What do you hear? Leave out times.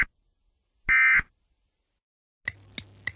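Emergency Alert System end-of-message data tones.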